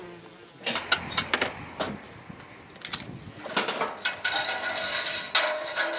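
Tools rattling in a plastic toolbox and an aluminium extension ladder being handled: scattered knocks and clanks, with a buzzing metal scrape in the second half as the ladder is set up.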